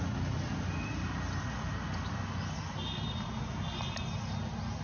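Steady low rumble of distant road traffic, with faint high-pitched chirps from birds or insects from about halfway through and a single sharp click about four seconds in.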